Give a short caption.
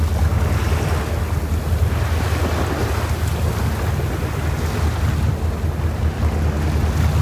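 A boat's engine running steadily with a low drone, under wind buffeting the microphone and water sloshing against the hull.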